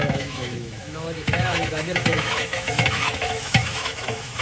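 Long metal ladle stirring and scraping around the inside of a large metal degh, the food in it sizzling in hot oil over a wood fire. It gives a run of irregular scrapes and knocks that gets busier after the first second or so. Near the end, chopped carrots and cabbage are tipped into the pot.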